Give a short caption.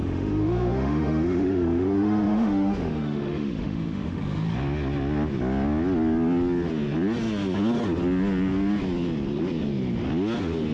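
Yamaha YZ motocross bike engine, heard close up from a bike-mounted camera, revving hard and dropping back again and again as the rider opens and shuts the throttle around the track.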